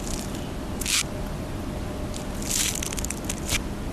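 Short scraping and rustling sounds with a few light clicks as painting tools are handled and a brush is brought to the paper. There is one scrape about a second in and another near the three-second mark, followed by small clicks.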